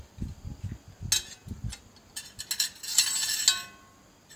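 Plates and metal spoons being set down on a table: light knocks and a few clinks, then a short scraping rustle about three seconds in.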